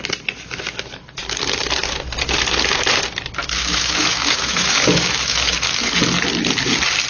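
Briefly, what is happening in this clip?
Clear plastic packaging bags crinkling and rustling as hands unwrap and handle a cable and a power supply brick, in short bursts with brief pauses.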